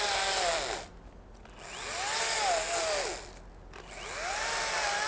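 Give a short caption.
Makita top-handle battery chainsaw cutting into a persimmon trunk in four runs. Its motor whine sags in pitch and recovers as the chain bites into the wood.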